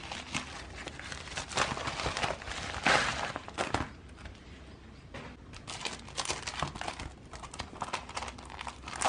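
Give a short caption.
A package being torn open and its wrapping crumpled by hand, in dense crackly rustles that thin out to a few sharp crinkles later.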